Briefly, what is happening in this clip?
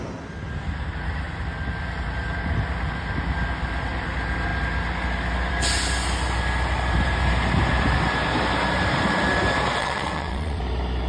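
Heavy diesel truck engines running as trucks drive past one after another, one engine climbing steadily in pitch as it pulls away.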